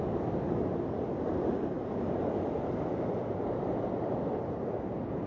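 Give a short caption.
Rough sea surf breaking and washing over shore rocks, a steady unbroken rush of water.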